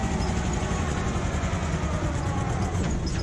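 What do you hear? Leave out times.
Ursus C-330M tractor's two-cylinder diesel engine running steadily, with whining tones that rise and fall in pitch several times over its low throb.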